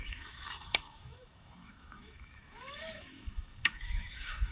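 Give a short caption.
Long metal ladle stirring and scraping food in a hot metal wok over a faint sizzle, with three sharp clanks of the ladle against the pan.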